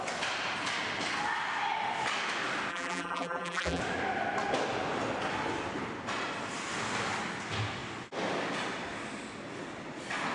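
Ice-hockey play close to the boards: skate blades scraping and carving the ice, with sharp knocks and thuds of sticks and pucks against the boards.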